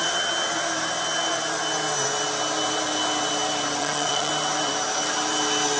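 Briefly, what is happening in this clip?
Hoover WindTunnel High Performance upright vacuum cleaner running while it is pushed back and forth over carpet. The motor and suction make a steady rushing whine whose pitch shifts slightly as the vacuum moves.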